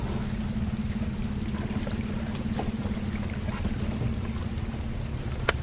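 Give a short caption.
A boat engine running at a steady low hum, with a few light knocks on top.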